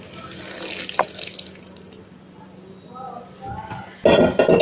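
Thick sugar syrup trickling and dripping from a pot onto milk-soaked bread slices in a pan. Near the end comes a run of loud knocks and clatter, the loudest sound.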